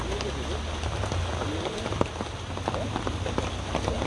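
Steady rain falling, with individual drops ticking sharply on nearby surfaces such as an umbrella and a car body, over a steady low rumble.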